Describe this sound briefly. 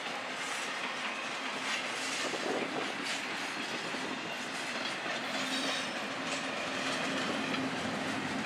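Double-stack intermodal freight cars rolling past, their wheels clacking over the rail joints.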